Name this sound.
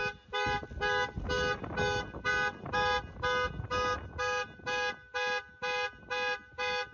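car alarm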